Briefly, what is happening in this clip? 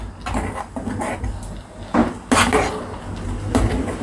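Metal spoon stirring custard in a coated cooking pot, scraping and clinking against the sides and bottom in irregular clicks.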